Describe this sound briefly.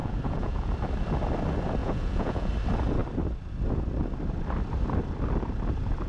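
Heavy wind buffeting the microphone of a camera on a moving motorcycle, over the motorcycle's engine running.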